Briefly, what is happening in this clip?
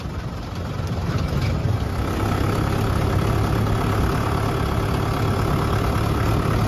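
Swaraj tractor's diesel engine running under the driver's seat as the tractor drives, getting louder and softer with the throttle.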